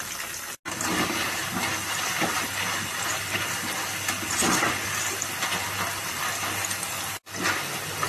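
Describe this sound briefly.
Potato sticks deep-frying in hot oil in a kadai.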